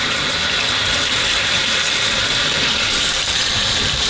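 Kitchen tap running steadily into a stainless steel sink, the stream splashing over a face and hand held under it to rinse out an eye.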